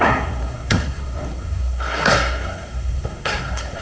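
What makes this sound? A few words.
cutlery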